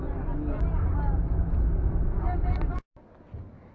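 Steady low rumble of a moving bus's engine and road noise heard inside the passenger cabin. It cuts off abruptly about three seconds in, leaving much quieter open-air sound.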